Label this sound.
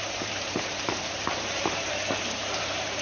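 water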